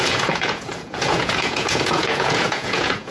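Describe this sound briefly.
Brown paper shopping bag rustling and crinkling as it is handled and opened, in irregular bursts of crackle with short pauses between them.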